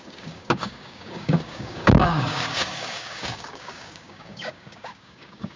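Car door pulled shut with a heavy thump about two seconds in, a man's loud sigh falling in pitch right over it. Softer clicks and rustles come before it as someone settles into the seat.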